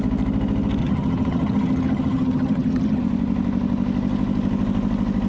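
Fishing boat's engine running steadily with an even throb of about ten pulses a second.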